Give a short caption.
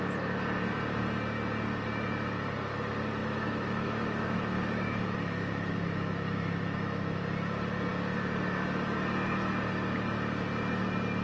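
Side-by-side UTV engine running steadily while driving on the trail.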